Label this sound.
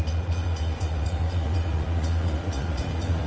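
train horn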